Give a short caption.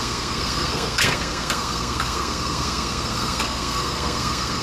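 Scattered metallic clanks and knocks from hand work on an air-conditioner condenser unit, over a steady machine hum.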